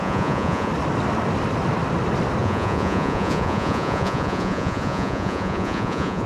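Steady rush of ocean surf and seawater washing between the rocks, mixed with wind on the microphone. A couple of faint clicks come midway.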